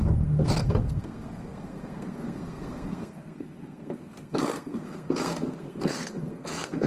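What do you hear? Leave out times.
Hand socket ratchet clicking in short runs of strokes as the screws holding a car's plastic inner fender liner are undone, among knocks and scrapes from handling the liner.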